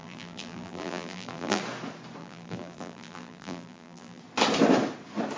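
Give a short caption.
Cardboard shipping box and foam packing blocks being handled.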